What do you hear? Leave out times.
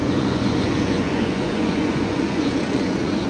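Car engine running at low speed with a steady low hum and road noise, heard from inside the cabin.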